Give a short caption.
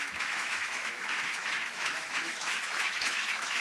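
Live audience applauding steadily, the clapping slowly tapering off.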